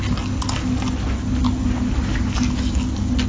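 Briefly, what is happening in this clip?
Close-up eating sounds: a person biting and chewing egg roll and chicken biryani eaten by hand, with many small wet mouth clicks and smacks. A steady low hum runs underneath.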